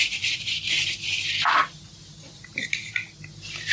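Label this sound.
paintbrush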